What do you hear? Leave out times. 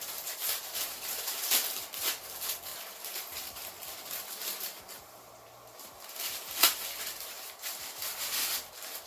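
Plastic instant-noodle packet crinkling as it is handled and torn open.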